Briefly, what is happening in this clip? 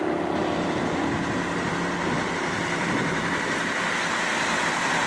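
Fire truck engine running as the truck drives slowly past.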